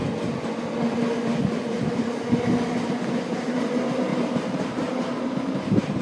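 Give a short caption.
Class 365 electric multiple unit pulling away from the station, with a steady hum and rumble and its wheels clicking over the rail joints.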